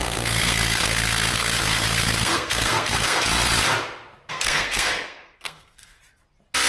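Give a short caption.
Cordless SDS hammer drill boring through a door frame into the masonry wall for frame fixers, running in several long bursts of rapid hammering with short pauses between them.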